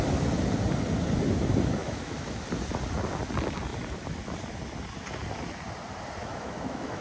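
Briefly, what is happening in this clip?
Heavy surf breaking on a pebble beach.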